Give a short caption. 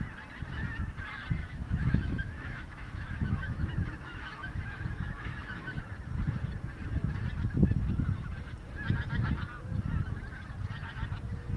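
A flock of wild geese calling in flight, a dense, continuous honking chorus. Low gusts of wind rumble on the microphone.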